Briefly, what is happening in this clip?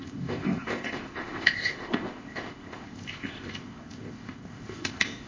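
Fork and spoon clinking and scraping on a dinner plate during eating.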